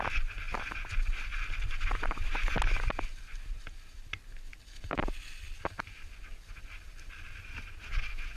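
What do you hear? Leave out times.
Propain Tyee enduro mountain bike ridden down a leaf-covered trail: a steady rumble of tyres and wind on the helmet camera with a steady buzz above it, broken by frequent sharp knocks and rattles as the bike hits bumps.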